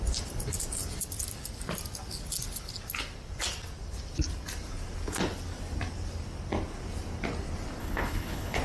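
Footsteps on stone paving: sharp clicks every half second to second, with a low steady rumble underneath.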